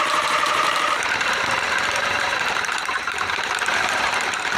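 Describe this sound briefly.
Scattered knocks, clicks and scrapes as the wooden blocks and wing-nut clamp are fitted around a spray paint can.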